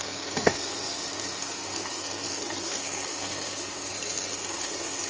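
Chopped tomatoes, green chillies and ginger and chilli pastes sizzling steadily in hot oil in a nonstick wok while the spice base is fried down, with one short knock less than half a second in.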